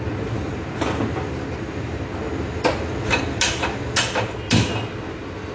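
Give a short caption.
Gas stove burner being lit: a string of sharp igniter clicks as the knob is turned.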